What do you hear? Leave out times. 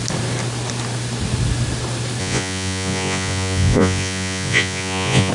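Scattered small clicks and taps of hands handling a small metal adapter plate, its card packaging and a small tool on a tabletop, over a steady low hum.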